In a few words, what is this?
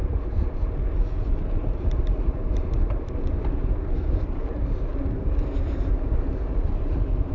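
wind noise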